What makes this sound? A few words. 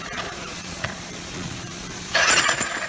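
jackhammer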